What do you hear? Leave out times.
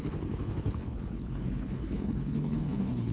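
Sport motorcycle engine running at low speed with a fast, even pulse.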